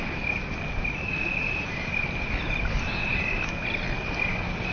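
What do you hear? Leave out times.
Night insects chirping.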